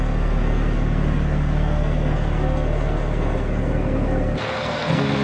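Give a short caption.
Wood-Mizer LT40 Wide band sawmill running as its band blade saws through a beech cant: a steady engine drone with the cutting noise of the blade.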